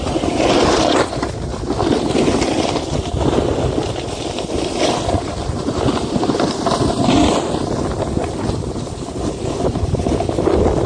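Snowboard sliding over packed snow, the edge scraping louder in surges as the rider turns, with wind rushing over the microphone.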